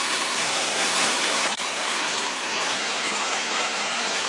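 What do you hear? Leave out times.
Heavy rain pouring down.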